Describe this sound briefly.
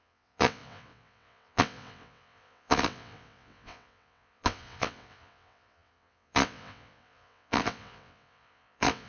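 Aerial firework shells bursting in a steady sequence.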